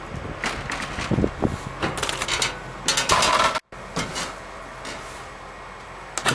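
Irregular knocks, scuffs and rustling from a handheld camera being carried. The sound cuts out completely for a moment about four seconds in.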